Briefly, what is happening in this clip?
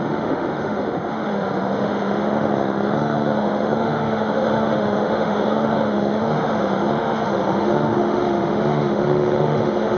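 Claas Xerion 3800 tractor engine running steadily under load while pulling a disc cultivator through stubble, over a broad rushing hiss.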